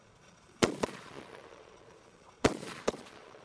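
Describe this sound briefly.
A multi-shot consumer fireworks cake (battery) firing shot after shot.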